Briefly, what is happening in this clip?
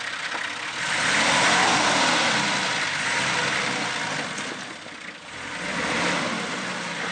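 Nissan Patrol Y60's 4.2-litre straight-six diesel engine revving up and down repeatedly as the 4x4 drives through deep mud. Several hard surges of engine speed come with quieter easing-off stretches between them.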